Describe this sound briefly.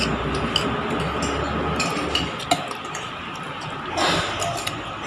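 Someone eating fried chicken by hand over a plate, with scattered small clicks and clinks of the plate and cutlery.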